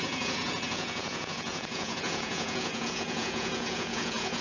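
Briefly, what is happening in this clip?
Supercharged Studebaker 289 V8 engine revved briefly.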